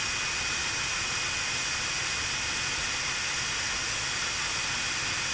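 Edge sealing machine for PP bubble guard sheet running steadily: an even mechanical rush and hum with a thin, high, constant whine through it.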